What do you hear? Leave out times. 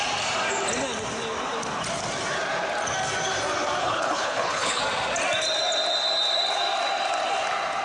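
Handball game in a large echoing sports hall: the ball bouncing on the court and voices calling out.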